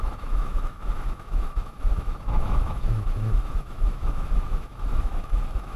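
Wind buffeting the microphone in heavy gusts over the steady whir of a spinning reel being cranked.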